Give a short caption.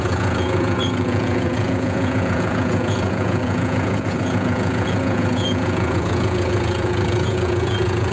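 HMT 5911 tractor's diesel engine running steadily while pulling a tillage implement across a field.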